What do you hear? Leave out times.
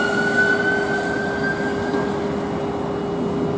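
Emergency vehicles running as they leave the fire station.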